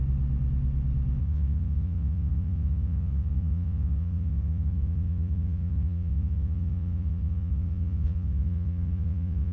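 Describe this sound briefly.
Diesel engine of a Tadano ATF 180G-5 all-terrain crane, heard from inside the operator's cab, running steadily.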